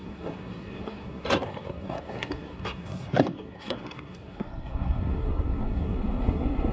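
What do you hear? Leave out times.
A few sharp clicks and knocks as the van's door and driver's seat are handled.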